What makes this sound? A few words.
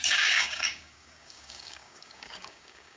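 spoon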